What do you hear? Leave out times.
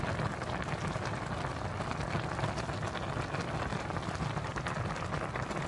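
Pot of instant ramen boiling, a dense crackle of small bursting bubbles.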